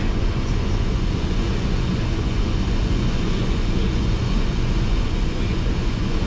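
Cessna 172S's Lycoming four-cylinder engine and propeller drone, heard inside the cabin, running steadily at an unchanging power setting.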